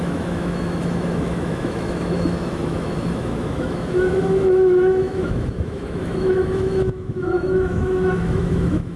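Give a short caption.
SEPTA Kawasaki light-rail trolley rolling slowly past on street track, with a steady low hum of its running gear and equipment.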